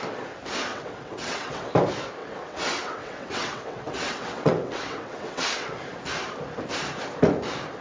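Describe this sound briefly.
Squat thrusts done with a 60-pound backpack on a rubber gym floor.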